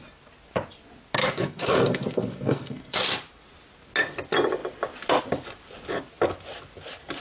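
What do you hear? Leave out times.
Workshop handling noise: an aluminium oil pump housing and metal parts clink and knock on a steel workbench, with a few stretches of rubbing as the housing is wiped with a rag.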